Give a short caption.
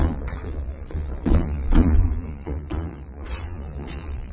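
Gloved punches landing on padded mitts and gloves in an irregular string of sharp thuds.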